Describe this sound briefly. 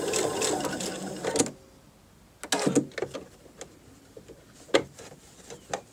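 Electric sewing machine stitching quilt binding in stop-start bursts, sewing it down around a folded mitred corner.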